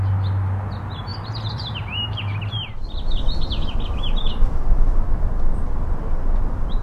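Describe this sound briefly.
Small birds chirping and twittering in quick runs of short, high, falling notes.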